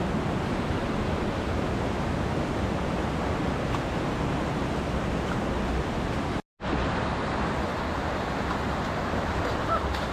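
Waterfall: a steady, loud rush of falling water that cuts out for a split second about six and a half seconds in.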